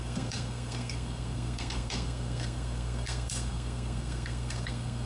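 Irregular small plastic clicks and taps from fingers handling cable connectors and wiring on a 3D printer's print-head carriage, the sharpest about halfway through, over a steady low hum.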